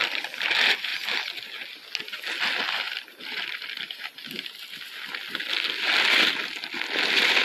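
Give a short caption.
Cattle munching dry feed from tyre feeders: irregular crunching and rustling.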